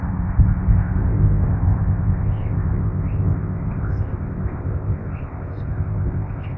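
Steady low rumble of city traffic with small birds chirping over it, in many short high calls scattered throughout.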